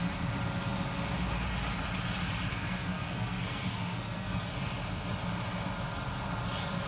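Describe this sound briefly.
John Deere 9550 combine running steadily while harvesting corn.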